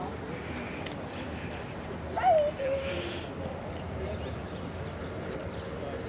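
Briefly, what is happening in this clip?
Outdoor background of people talking at a distance.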